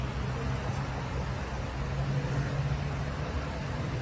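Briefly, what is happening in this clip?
Road vehicle and street noise.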